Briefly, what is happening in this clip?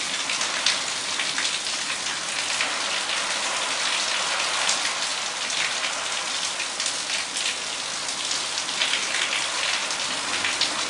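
Heavy rain pouring steadily onto a waterlogged lawn and concrete walk.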